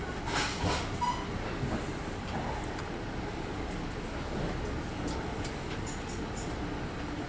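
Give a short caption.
Inside a moving NJ Transit commuter train: a steady rumble of the ride, with a few clicks of the wheels over rail joints.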